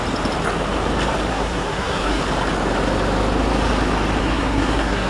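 Austin Champ 4x4's engine running steadily, heard from on board the open vehicle.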